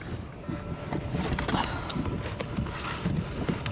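Scattered light clicks and knocks of a lingcod being handled on a kayak after being bonked, over a steady background of water and wind on the microphone.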